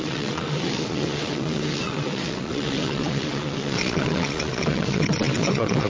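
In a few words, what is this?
bicycle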